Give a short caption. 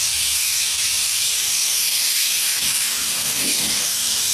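Gravity-feed Astro Euro Pro HE paint gun spraying a wet bed coat onto a car panel: a steady hiss of air and atomized paint.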